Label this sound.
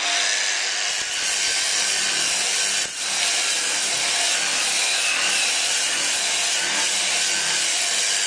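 angle grinder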